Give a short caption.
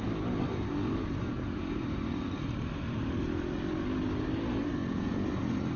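KTM EXC enduro motorcycle engine revving up and down under hard riding on a dirt track, heard close from the bike.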